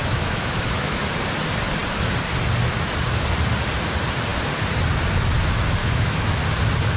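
Steady rushing of water pouring through a hydroelectric dam's gates, an even hiss of white water that swells slightly over the last couple of seconds.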